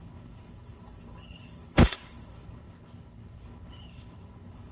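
A single shot from a Crosman Legacy 1000 multi-pump .177 air rifle: one sharp, short crack about one and a half seconds in.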